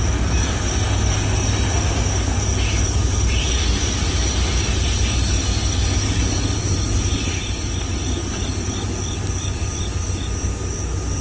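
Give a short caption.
Insects chirping.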